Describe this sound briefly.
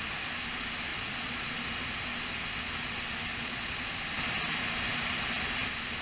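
Cessna O-2A in level flight heard from a camera on its wing: the steady drone of its two push-pull Continental IO-360 piston engines and propellers under a heavy rush of wind.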